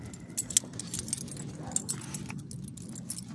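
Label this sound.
dog tags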